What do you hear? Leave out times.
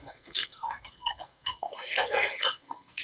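Close-up chewing of rice and chicken kebab eaten by hand: irregular wet mouth sounds, lip smacks and soft clicks.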